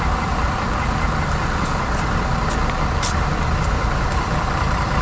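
Steady rumble of town traffic, a city bus and a car driving past, with engine and tyre noise.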